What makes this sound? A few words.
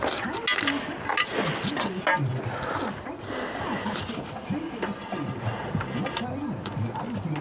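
straightedge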